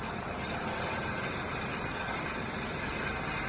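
Helicopter approaching a ship's helicopter deck to land: a steady noise of rotor and engine.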